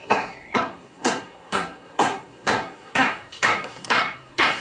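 Steady rhythmic knocking, about two strikes a second, each strike ringing briefly.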